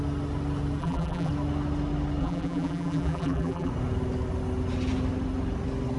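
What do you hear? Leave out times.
Machinery on a whitebait fishing boat running with a steady droning hum.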